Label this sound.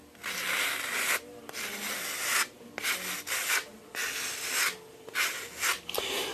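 sanding block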